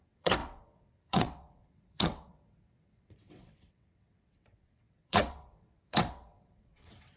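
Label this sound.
slime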